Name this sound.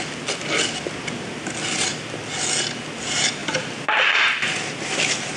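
wire brush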